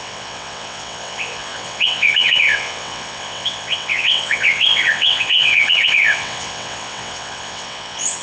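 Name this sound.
bulbul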